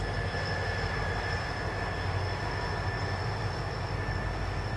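EMD GP30 diesel locomotive running with a steady low rumble as it moves slowly past its standing passenger cars to run around the train.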